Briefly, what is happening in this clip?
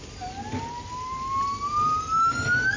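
Yellow-cheeked gibbons (Nomascus gabriellae) singing a great call: a long, slow, rising whoop.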